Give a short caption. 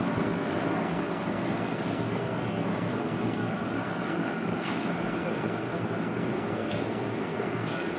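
DGP200 soybean extruder running under load while extruding soya: a steady dense mechanical drone with a faint whine.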